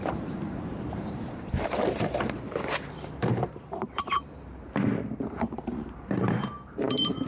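Hand tools being handled and rummaged through: a string of separate knocks and clunks, then a ringing metallic clink near the end as a socket extension is picked up.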